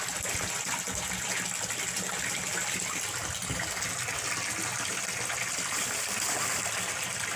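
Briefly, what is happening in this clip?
Steady splashing of a stream of water pouring from a pipe into a koi pond, with a low steady hum underneath.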